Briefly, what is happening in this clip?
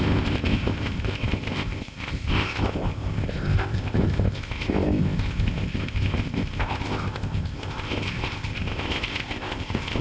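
Wind buffeting the bike-mounted camera's microphone, mixed with the steady rumble of mountain bike tyres rolling fast over a dirt trail.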